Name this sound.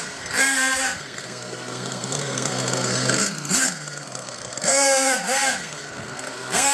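nitro engine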